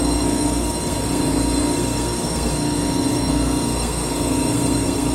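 Steady background hum and hiss with several faint steady tones and no distinct event: electrical hum and room tone under the film playback.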